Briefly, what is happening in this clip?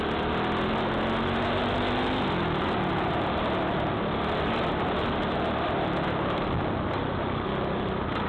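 Small dirt bike engine running hard while riding over a rough grass track, its pitch rising and falling over and over as the throttle is opened and closed.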